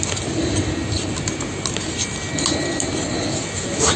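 A few faint clicks and light rattles of small plastic toy parts being handled and slotted together while transforming a Zeta Toys Mini Superitron combiner figure, with a sharper click at the start.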